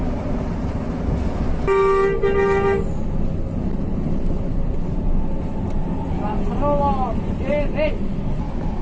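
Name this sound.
bus horn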